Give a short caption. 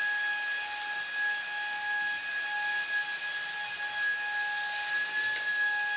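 Lacidoll handheld cordless wet-dry vacuum cleaner running: a steady high-pitched motor whine with airflow hiss.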